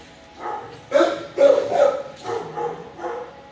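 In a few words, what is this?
dog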